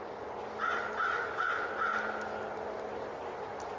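A crow cawing four times in quick, even succession about a second in, over faint woodland background.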